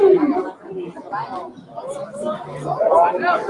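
Indistinct chatter of several people talking at once, voices overlapping so that no words stand out.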